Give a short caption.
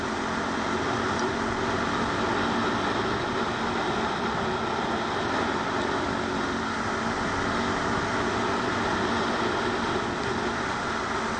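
CCM 644 R30 supermoto's 644 cc Suzuki single-cylinder engine running at a steady cruise, its pitch drifting a little with speed, under heavy wind rush on the helmet-mounted microphone.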